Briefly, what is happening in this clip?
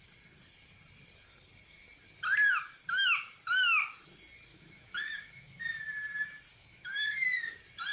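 Kitten meowing in high-pitched calls during rough play: one short meow.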